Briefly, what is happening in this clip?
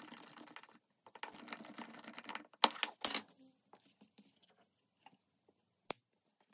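Small wooden parts being handled and fitted together: scattered clicks, taps and light clatter, broken by several short bursts of hissing noise.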